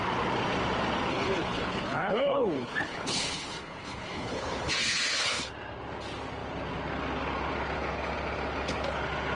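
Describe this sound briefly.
Heavy truck's diesel engine idling steadily.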